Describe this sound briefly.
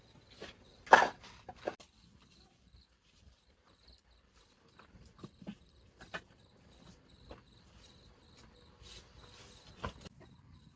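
Knocks and clatter of firewood and cookware at an open wood fire.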